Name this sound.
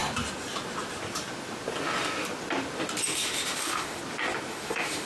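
racquet handling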